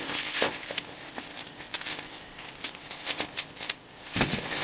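Crinkly rustling and light clicks of a PET plastic insulation strip being worked into an electric motor's stator slots, with a louder rustle near the end.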